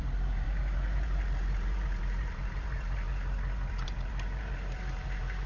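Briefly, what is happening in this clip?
Hummer H1 engine idling, a steady low rumble heard from inside the cabin.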